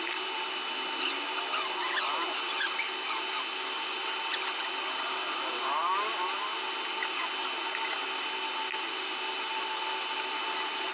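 Light clicks, knocks and scrapes from a laptop display panel and its metal hinges being handled and turned on a workbench, loudest about six seconds in. Underneath runs a steady machine hum with a thin high whine that stops near the end.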